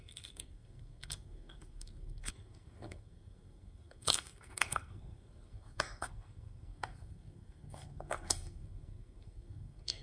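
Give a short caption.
Thick glossy slime squeezed and pressed by hand, giving irregular sharp clicks, pops and sticky crackles.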